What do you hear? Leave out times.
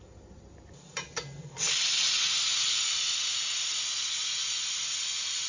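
Stainless steel pressure cooker venting steam: two short clicks.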